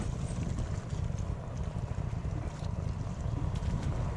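Wind buffeting the microphone, a steady low rumble, with a few faint clicks.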